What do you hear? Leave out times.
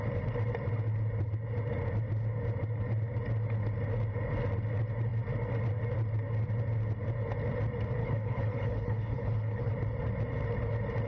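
Loud, steady rumble of wind and road vibration picked up by a handlebar-mounted GoPro on a bicycle riding along a wet street.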